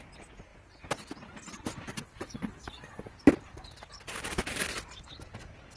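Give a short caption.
Scattered knocks and scuffs, like steps and things being handled.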